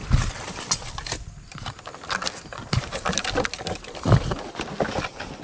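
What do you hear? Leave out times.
Close handling noises of a large fish being tied with fishing line into a motorcycle's wire front basket: irregular rustling, scraping and clicking.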